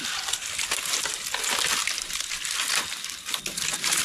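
Dry branches and twigs rustling and snapping as they are piled onto a smouldering campfire, in irregular crackles and sharp clicks.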